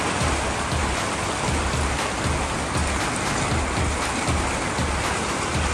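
Steady rain falling on a corrugated clear plastic roof, an even hiss of drops.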